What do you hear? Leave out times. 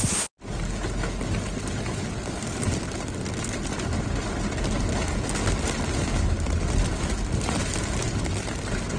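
Heavy rain pouring steadily in a thunderstorm, with wind gusting on the microphone.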